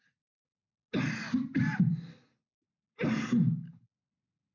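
A man clearing his throat and coughing in three short bursts: two close together, then one more about a second later.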